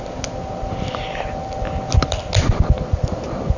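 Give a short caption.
Latex balloons being handled and pulled apart by hand: scattered small clicks and rubbery handling noises.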